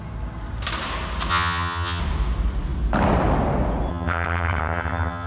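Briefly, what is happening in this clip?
Sharp clacks of honour-guard rifle drill, three quick ones.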